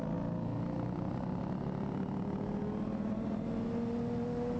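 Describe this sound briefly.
A sport motorcycle's engine running steadily at road speed.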